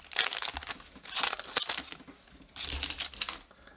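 Foil wrapper of an Upper Deck hockey card pack being crinkled and pulled apart by hand, in three crackly bursts.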